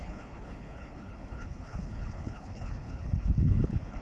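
A bird calling a rapid series of about a dozen short, arched notes, about five a second, faint over the wind. Wind rumbles on the microphone throughout and gusts louder near the end.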